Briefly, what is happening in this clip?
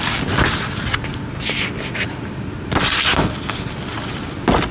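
Handling noise from the stackable cube organiser's panels and paper instruction sheet as they are moved about: a few short knocks and clatters.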